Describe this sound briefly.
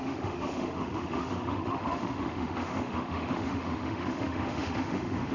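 Railway train running along the track, its wheels clicking rhythmically over the rail joints.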